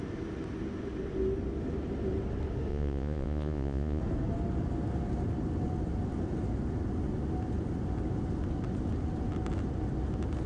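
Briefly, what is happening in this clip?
Boeing 787-9's GEnx-1B turbofan engines spooling up to takeoff thrust, heard from inside the cabin.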